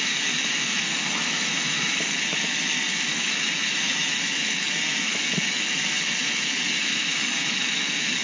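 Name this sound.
electric fishing reel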